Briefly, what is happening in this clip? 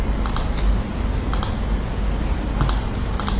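Computer mouse buttons clicking a dozen or so times, some as quick double clicks, while checkboxes are selected and dragged into line in a GUI layout editor. The clicks are faint, over a steady low hum.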